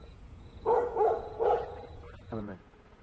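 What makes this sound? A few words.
dog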